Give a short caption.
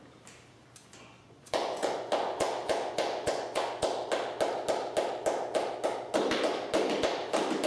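Hand-clapping body percussion by a small group of a man and children, playing interlocking improvised rhythms.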